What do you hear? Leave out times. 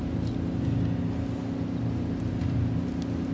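Pipe organ holding sustained low chords, the notes shifting slowly.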